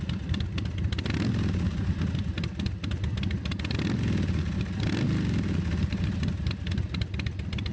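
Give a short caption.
Carbureted 111-cubic-inch S&S V-twin of a chopper motorcycle running through Vance & Hines exhaust pipes, just started.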